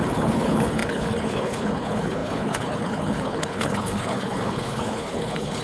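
Interior noise of an MCI D4505 coach under way: its Cummins ISX diesel runs steadily under road and tyre noise, with a few light rattles.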